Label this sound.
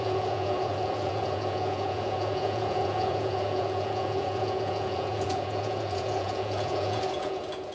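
lathe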